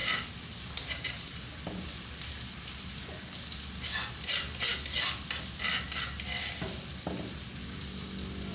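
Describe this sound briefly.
Food sizzling in hot oil in a frying pan on a gas stove, with runs of quick spatula scrapes and clacks against the pan as it is stirred.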